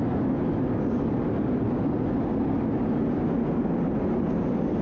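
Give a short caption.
Inside a 1930s BMT Standard subway car running along the track: a loud, steady rumble of wheels and traction motors.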